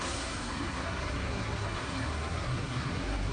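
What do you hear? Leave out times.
Steady outdoor background rumble that swells and falls at the low end.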